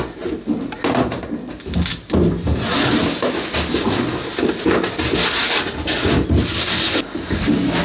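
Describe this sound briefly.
A large kitchen knife cutting raw meat on the bone against a wooden board: irregular knocks of the blade on the wood.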